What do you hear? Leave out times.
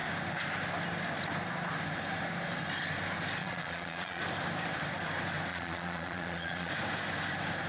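High-reach demolition excavator running its diesel engine while its jaws tear at a concrete-frame building, with concrete crunching and rubble falling.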